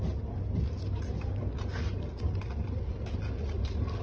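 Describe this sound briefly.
Light handling noise: scattered soft clicks and crackles of insulating tape and thin wires being worked by hand around a steering-wheel hub, over a steady low hum.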